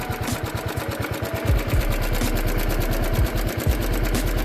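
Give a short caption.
Single-cylinder motorcycle engine running, its firing pulses making a rapid, even beat.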